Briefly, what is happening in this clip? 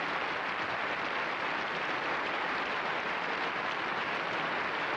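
Audience applauding steadily for a classical guitarist.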